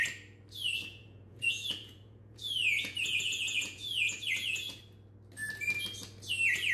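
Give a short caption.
Automaton bird whistle, its piston driven by a wooden cam-and-lever mechanism, chirping in a long run of short, loud calls that each slide down in pitch, like a bird's warble. Before that come light mechanical clicks and a few brief high toots, and a faint steady hum runs underneath.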